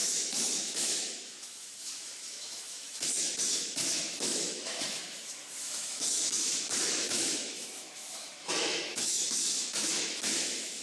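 Boxing gloves smacking into focus mitts during pad work: quick combinations of three to five punches, with short pauses of a second or two between combinations.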